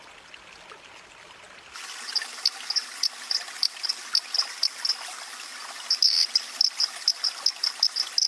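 Lau's leaf-litter toad (Leptobrachella laui) calling: short, high, cricket-like chirps repeated several times a second, coming faster toward the end, over the rush of a mountain stream. It starts about two seconds in and is a male's call to attract females.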